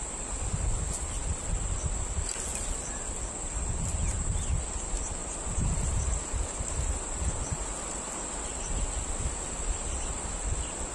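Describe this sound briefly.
A steady high-pitched drone of insects, unbroken throughout.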